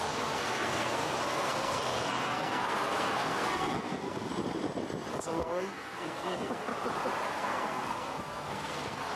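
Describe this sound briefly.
Steady road and traffic noise heard from inside a car crawling in heavy traffic: a continuous hiss of tyres and engines from the surrounding vehicles.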